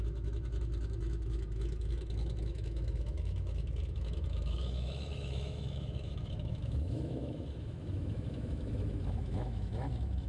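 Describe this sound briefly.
Engines of show vehicles, a late-model Ford Mustang among them, rumbling steadily as they roll past at low speed.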